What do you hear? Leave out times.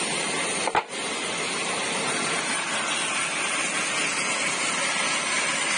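Steady whirring hiss of an old sawmill bandsaw running without cutting.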